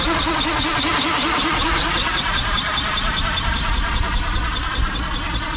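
Radio-controlled flapping-wing model condor (ornithopter) flying overhead, its motor drive whining with a pitch that wavers about three times a second; the lower part of the whine fades about halfway through. A low wind rumble runs underneath.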